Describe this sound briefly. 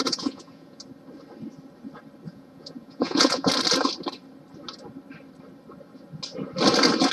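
Plastic film over a rolled diamond-painting canvas crinkling as the canvas is unrolled, in several bursts.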